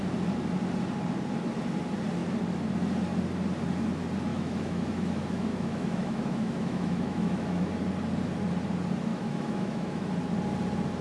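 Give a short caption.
Passenger ferry's engines running under way with a steady low drone, heard from the deck.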